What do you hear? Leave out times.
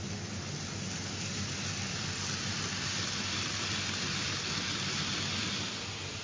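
N gauge model trains running on the layout's track: a steady hiss of wheels and motors.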